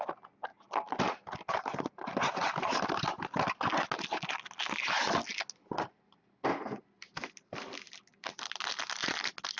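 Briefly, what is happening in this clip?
Foil wrappers of trading-card packs crinkling and tearing as they are opened by hand, in crackly bursts with short pauses between.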